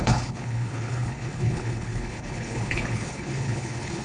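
An egg cracked sharply on the rim of a stainless-steel wok about a quarter second in, then slipping into the pan of sautéed mushrooms over a low steady hiss from the pan, with a smaller click near three seconds.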